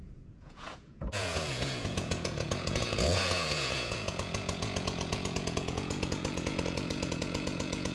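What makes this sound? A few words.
chainsaw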